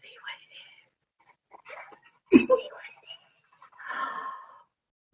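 Soft, broken speech and whispering, with a short louder voice sound about two seconds in.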